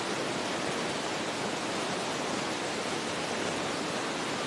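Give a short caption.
Steady, even hiss that does not change, with no distinct events in it.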